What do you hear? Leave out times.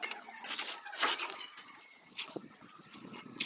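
Bricklaying by hand: a steel trowel scraping mortar and tapping bricks, a string of short clinks and scrapes.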